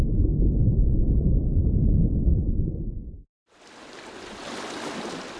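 A loud, muffled low rumble cuts off abruptly about three seconds in. After a moment of silence comes the quieter, steady hiss of small waves lapping a rocky shore.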